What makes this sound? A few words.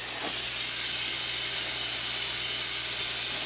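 spray foam gun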